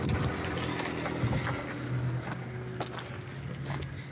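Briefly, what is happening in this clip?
A vehicle engine running steadily with a low hum, with a few louder rushes of noise breaking over it.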